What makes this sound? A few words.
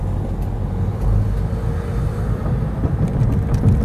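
car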